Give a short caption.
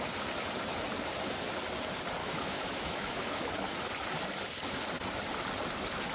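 Small shallow stream running over stones: a steady rush of water.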